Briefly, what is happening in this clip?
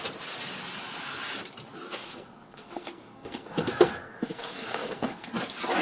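Cardboard shipping box being handled and opened by hand: tape pulled off, flaps rustling, and the box knocked and set down, giving irregular rustles, scrapes and knocks.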